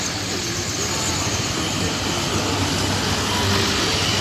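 Diesel tractor engines running steadily as a line of farm tractors drives past, with a constant road noise.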